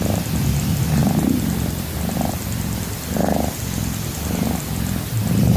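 Tabby kitten purring faintly and contentedly while being stroked, the purr swelling and fading about once a second, with the strongest swell about halfway through.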